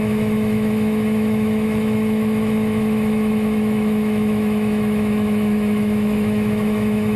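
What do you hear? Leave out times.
BMW S1000RR's 999 cc inline-four engine pulling steadily at part throttle.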